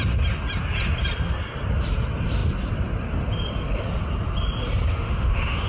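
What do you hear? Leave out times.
Outdoor ambience: an uneven low rumble of wind buffeting the microphone, with short bird calls scattered through it.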